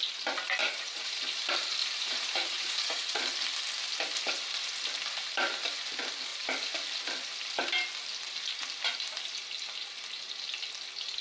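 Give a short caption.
Sliced onion, green chillies and whole spices sizzling in hot oil in an aluminium pot. A steel slotted ladle stirs them, clinking and scraping against the pot many times at an irregular pace.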